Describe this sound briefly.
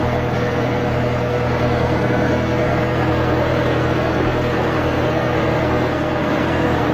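International 125E crawler loader's engine idling steadily.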